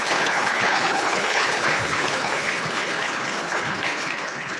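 Audience applauding, the clapping strongest in the first couple of seconds and slowly dying away toward the end.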